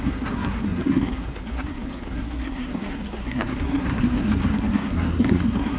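Bicycle tyres rolling over a gravel road: a steady rumble with scattered sharp crackles of grit and small stones under the wheels.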